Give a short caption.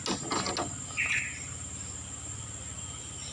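Steady high-pitched drone of forest insects.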